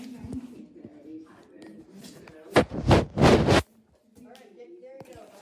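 Phone handling noise: loud rough scuffing and rubbing against the microphone in three quick pulses lasting about a second, midway through, with faint talking before and after.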